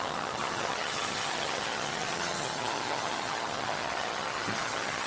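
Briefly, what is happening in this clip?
Cars and trucks passing on a wet highway, their tyres hissing through water on the road, with faint engine hum under the spray.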